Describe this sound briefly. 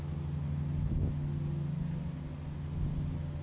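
A steady low motor hum, like an engine running at idle, with a few soft knocks near the microphone.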